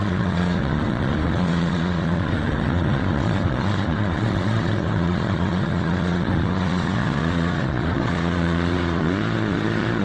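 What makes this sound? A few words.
race car engine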